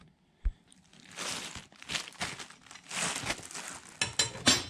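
Plastic packaging crinkling and rustling as an LS3 rocker arm pedestal rail is unwrapped and handled, with a single knock about a second in and a few light clinks near the end.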